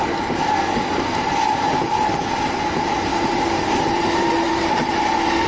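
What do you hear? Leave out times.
A JR Sobu Rapid Line electric commuter train running at speed, heard from inside the car: a steady rumble of wheels on rail with a constant hum over it.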